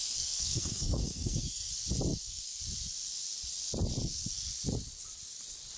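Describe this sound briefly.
Rattlesnakes rattling.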